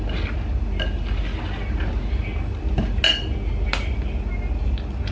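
Wire whisk ticking lightly against a ceramic mixing bowl as it stirs cake batter, then a metal spoon clinking sharply twice against a small glass bowl, about three and three and a half seconds in, while candied fruit is scooped out.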